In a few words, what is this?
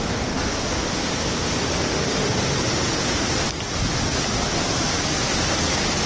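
waterfall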